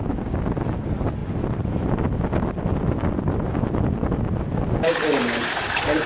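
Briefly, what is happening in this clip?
Wind buffeting the microphone: a steady, deep rumble.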